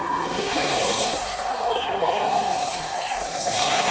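Sound played back through the 11-inch M1 iPad Pro's four-speaker system, starting suddenly: a loud, steady, dense wash with a few short high chirps, demonstrating the speakers' volume and bass.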